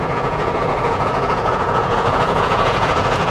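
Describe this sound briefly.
Small steam train rolling past.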